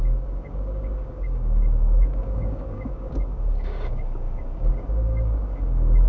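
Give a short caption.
Road and engine noise heard inside a car's cabin while driving.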